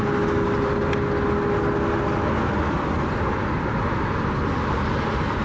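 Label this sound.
freight train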